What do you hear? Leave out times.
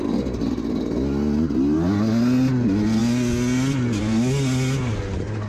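TM 250EN 250cc two-stroke enduro motorcycle engine under way, revving with the throttle so that its pitch rises and falls many times.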